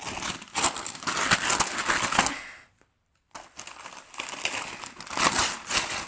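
Christmas wrapping paper being torn open and crumpled by hand, a dense crackling rustle in two bouts with a short pause about two and a half seconds in.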